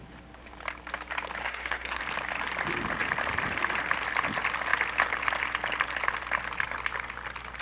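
Audience applauding: dense, irregular clapping that swells about half a second in and fades away near the end.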